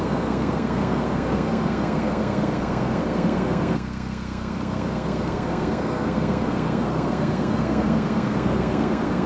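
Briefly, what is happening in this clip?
Small portable gas generator (Sportsman 1000 watt) running steadily with a low engine hum.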